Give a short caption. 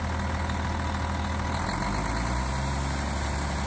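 Cummins ISM 10.8-litre inline-six diesel idling steadily.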